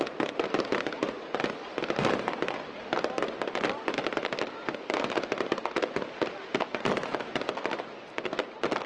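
Fireworks going off in a rapid, unbroken stream of bangs and crackles, several a second.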